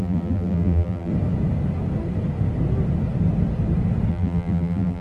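Steady low rumble of road noise inside a moving car's cabin.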